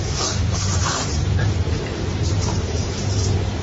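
Hobby knife blade cutting through a paper template into thin 1/16-inch balsa sheet: a few faint, short scratching strokes in the first second or so, then only a low steady hum.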